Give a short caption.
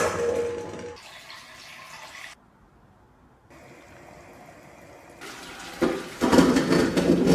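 Tap water running and splashing into a stainless-steel bowl as baby potatoes are washed in a kitchen sink, with the bowl and potatoes clattering.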